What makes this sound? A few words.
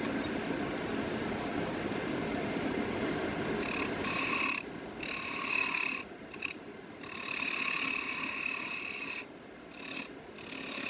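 wood lathe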